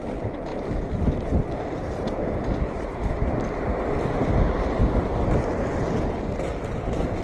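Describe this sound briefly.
Powerslide Hardcore Evo 2.0 inline skate wheels rolling on asphalt, a steady rolling noise, with wind on the microphone.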